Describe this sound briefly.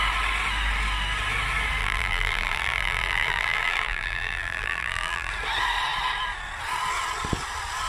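Fayee RC tracked model truck driving over sand.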